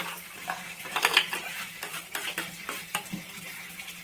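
A metal spoon stirring rice in a large metal pan over a wood fire, with irregular scrapes and clinks against the pan over a light sizzle from the hot liquid.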